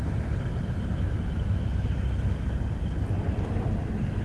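Steady low drone of boat engines, with a noisy hiss over it.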